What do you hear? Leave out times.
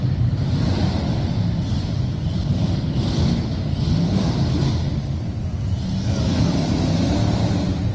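Ford Ranger prerunner's 5.0 V8 revving hard as the truck is driven over the dirt course, its engine note swelling and dropping several times.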